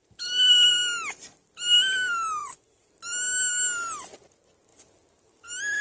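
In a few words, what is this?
kitten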